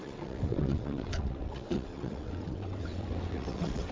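Wind buffeting the microphone on a fishing boat, a gusty low rumble over water noise, with a few short light clicks.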